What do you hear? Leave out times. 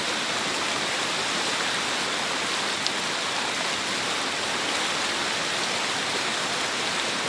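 Fast-flowing river rushing steadily.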